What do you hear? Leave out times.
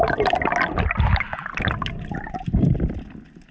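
Underwater water noise heard through a diving camera.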